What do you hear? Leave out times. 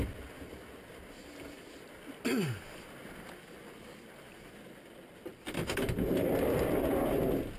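Handling and movement noise from someone climbing about with a head-mounted camera.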